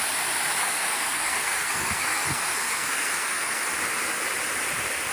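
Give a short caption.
Waterfall's water pouring into its plunge pool.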